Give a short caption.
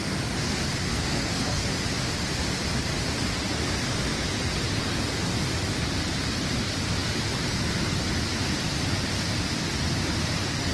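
Monsoon-swollen waterfall in flood, its muddy torrent pouring down with a loud, steady rushing of water.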